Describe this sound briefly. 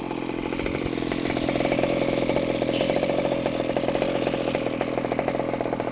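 Zenoah G320 32cc two-stroke engine of a 1/5-scale KM Baja RC buggy idling steadily through a silenced side pipe.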